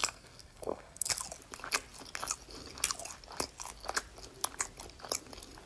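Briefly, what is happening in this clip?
Close-miked chewing of crunchy fried food (a meal of chicken nuggets and Cajun fries): a steady run of crisp crunches and mouth clicks.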